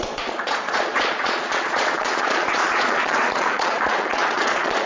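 An audience applauding: a dense patter of many hands clapping that builds over the first second and then holds steady.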